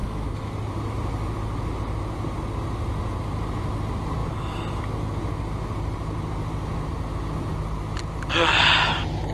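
Cessna 172's piston engine and propeller droning steadily, heard inside the cabin. A short, loud burst of hiss comes about eight seconds in.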